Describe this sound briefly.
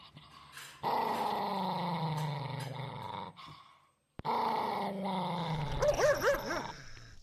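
Small long-haired dog growling in five long drawn-out growls, each sliding down in pitch, with short breaks between them.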